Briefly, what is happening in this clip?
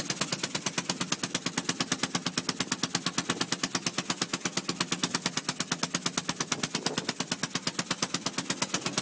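A 3 hp Atlantic single-cylinder make-and-break marine engine running steadily, driving the boat along. It fires in a fast, even train of sharp putt-putt pops.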